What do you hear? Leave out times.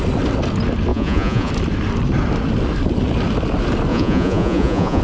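Wind buffeting the microphone of a helmet or body camera on a Fezzari La Sal Peak mountain bike rolling fast down a dirt trail, with a steady low rush of wind and tyre noise. Frequent small clicks and rattles from the bike run through it.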